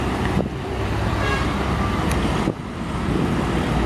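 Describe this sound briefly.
Heavy loaded diesel trucks grinding uphill one after another, engines working hard with a deep, steady rumble, and one dump truck passing close by.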